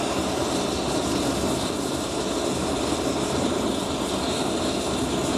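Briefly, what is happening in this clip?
Gas-and-air ring burner burning steadily with a loud, even rush of flame as it heats a finned engine cylinder to free a seized cylinder liner.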